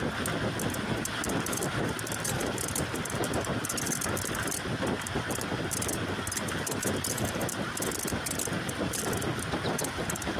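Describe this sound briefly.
Steady running noise of a moving vehicle heard from inside: a constant rumble with fine, continuous rattling.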